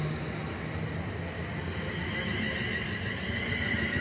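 London Midland Class 350 Desiro electric multiple unit pulling away from the platform: the wheels rumble on the rails under the whine of the traction motors, which strengthens and rises in pitch from about one and a half seconds in.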